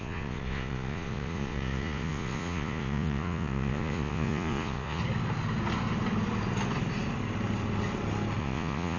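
Heavy truck's engine running steadily, a low even rumble that grows a little louder through the middle.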